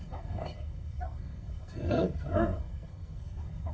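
A toddler's wordless vocal sounds, twice, the second louder, with a few light clicks of wooden toy blocks being handled, over a steady low hum.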